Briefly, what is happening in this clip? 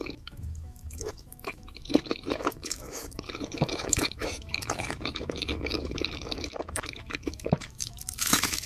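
Close-miked eating: chewing and crunching of black bean noodles, sausage and a fried hash brown, in runs broken by brief pauses.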